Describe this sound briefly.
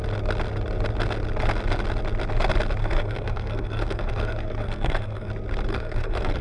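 Motorcycle engine running at a steady cruise, with wind rushing and buffeting over the microphone.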